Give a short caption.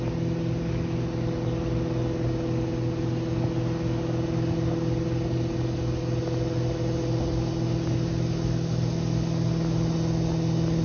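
Cessna 182 Skylane's piston engine and four-bladed propeller droning steadily overhead, a low hum with a fast, even throb in it.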